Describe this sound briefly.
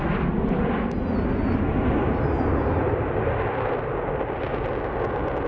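Twin turbofan engines of a CF-18 Hornet fighter jet, loud and continuous as it flies a display pass.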